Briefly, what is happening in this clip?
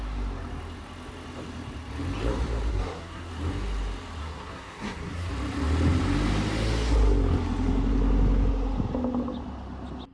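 Mazdaspeed 3's 2.3-litre turbocharged four-cylinder, breathing through a catted downpipe and a non-resonated Magnaflow cat-back exhaust.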